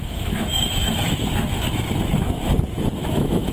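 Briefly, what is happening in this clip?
Steam tank locomotive, an 0-6-0 dressed as Thomas the Tank Engine, moving slowly past with a loud, uneven low rumble and a hiss of steam.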